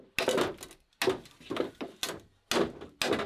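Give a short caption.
A knife blade chopping and splitting green bamboo poles.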